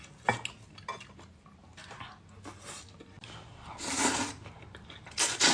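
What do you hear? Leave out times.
Close-up eating sounds: chopsticks clicking against a glass bowl of noodle soup, with chewing.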